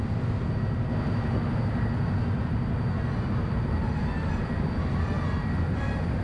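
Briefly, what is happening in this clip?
A ferry boat's engines running steadily under way, heard on board as an even low rumble with a faint, steady high whine over it.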